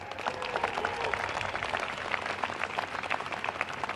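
Audience applauding, a dense patter of many hands clapping that starts suddenly and eases off near the end.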